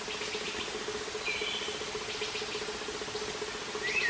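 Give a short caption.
Raccoon eating bird seed: small clusters of faint crunching clicks, over a steady hum.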